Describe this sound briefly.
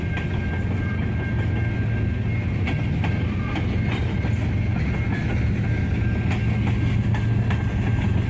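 Covered hopper grain cars of a long freight train rolling past close by.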